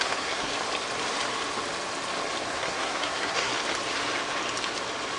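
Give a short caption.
Cornstarch stir-fry sauce bubbling and sizzling in a frying pan with vegetables: a steady crackling, thin bubbling, the sauce still liquid before it thickens.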